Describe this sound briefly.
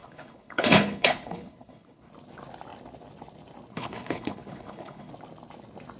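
Metal spoon and utensils knocking against a stainless-steel cooking pot and bowl in a scattered series of sharp clanks.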